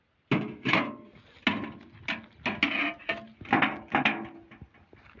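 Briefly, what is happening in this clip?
Snake hook and lid knocking against a stainless steel box as the lid is worked open.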